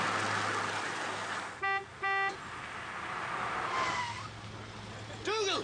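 Milk float's horn beeping twice in quick succession, over a steady low hum. A man starts speaking near the end.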